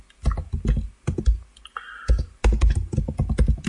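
Typing on a computer keyboard: quick runs of keystrokes with short pauses between them.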